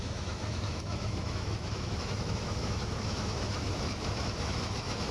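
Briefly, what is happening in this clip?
Claas Senator combine harvester running while cutting wheat.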